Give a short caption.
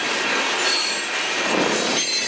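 A Union Pacific rock train's freight cars rumble past over a grade crossing, wheels clattering on the rails.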